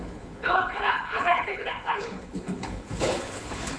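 A voice speaking briefly, then the elevator's sliding doors opening about three seconds in, with a short rush of noise and a click or two as they part.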